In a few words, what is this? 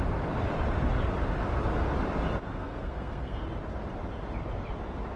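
ambient noise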